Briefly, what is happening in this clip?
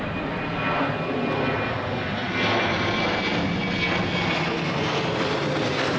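Boeing 737-800's twin CFM56-7B turbofan engines at climb thrust as the jet passes overhead after takeoff.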